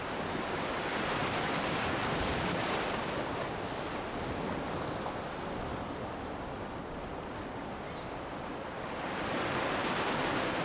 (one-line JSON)
{"title": "橋仔漁港, Beigan Township - Small fishing port", "date": "2014-10-13 17:02:00", "description": "Sound wave, Small fishing port\nZoom H6 +Rode NT4", "latitude": "26.24", "longitude": "119.99", "altitude": "14", "timezone": "Asia/Shanghai"}